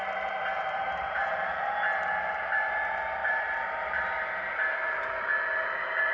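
Model-railroad diesel locomotive sound, the engine running steadily with a bell ringing at an even beat of about three rings every two seconds.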